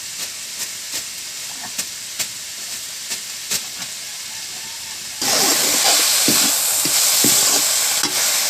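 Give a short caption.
Chopped cabbage sizzling as it stir-fries in a metal wok, with the metal spoon scraping and clicking against the pan.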